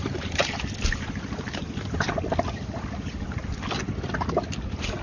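Bangka's motor running with a steady low rumble, with water splashing against the hull and scattered light clicks.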